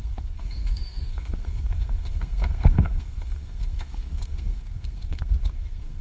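Horses walking on sand: soft, irregular hoof falls, with a louder knock about two and a half seconds in, over a steady low rumble.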